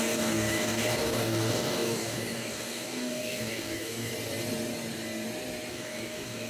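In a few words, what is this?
vacuum cleaner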